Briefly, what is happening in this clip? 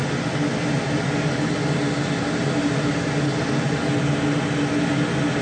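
A steady low mechanical hum and whir, like a motor or fan running.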